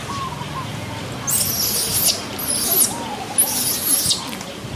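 Three short, high-pitched animal calls in quick succession, each ending in a falling sweep, with fainter soft rising-and-falling calls at a lower pitch.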